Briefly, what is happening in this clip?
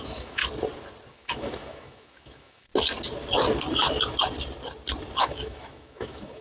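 Close-miked eating: a person chewing a handful of rice and side dishes.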